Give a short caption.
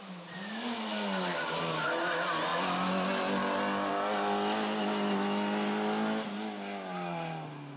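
Race car engine running at high revs on a slalom hill climb, its pitch dropping and climbing again several times as the car brakes and accelerates through the corners.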